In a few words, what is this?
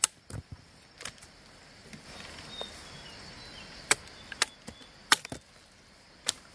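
chopping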